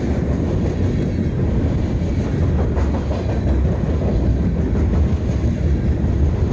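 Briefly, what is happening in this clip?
Norfolk Southern freight train led by GE diesel locomotives approaching and passing, its low engine rumble growing louder.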